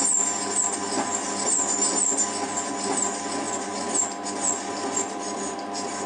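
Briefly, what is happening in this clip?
Mini lathe cutting with a grooving/parting tool.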